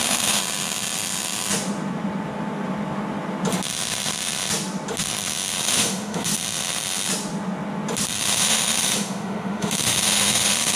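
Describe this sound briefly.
MIG welder laying welds on a steel transmission mount: a crackling hiss in a string of short bursts.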